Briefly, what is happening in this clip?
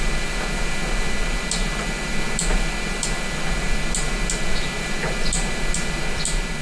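A computer mouse clicking about a dozen times at irregular intervals, over a steady low hum and room noise.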